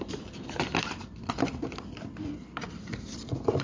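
Plastic wrapping of a toy mystery pack crinkling and crackling as it is opened by hand, with a string of sharp crackles and clicks.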